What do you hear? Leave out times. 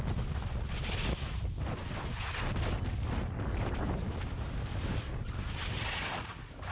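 Heavy wind buffeting on an action camera's microphone during a fast downhill ski run, with the hiss and scrape of skis on snow swelling in surges as the skier turns.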